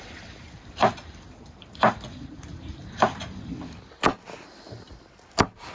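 A blade chopping down onto a wooden board or block: six sharp, separate strikes about a second apart, the first one lighter.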